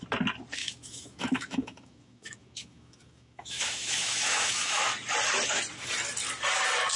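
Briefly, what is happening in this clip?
Garden hose with a spray nozzle blasting water onto a jon boat's side.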